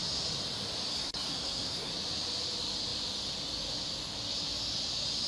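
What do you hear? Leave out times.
Outdoor ambience dominated by a steady, high-pitched insect chorus.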